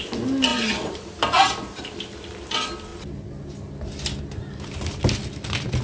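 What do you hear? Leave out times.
Battered tempeh frying and sizzling in hot oil in a steel wok, with a metal spatula scraping and clacking against the wok as the pieces are turned.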